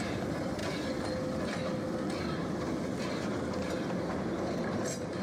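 Vintage railway passenger carriages rolling past on street-running track, wheels clicking over the rail joints in an irregular clickety-clack over a steady rumble, with a faint steady whine.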